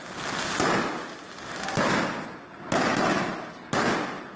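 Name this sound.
fireworks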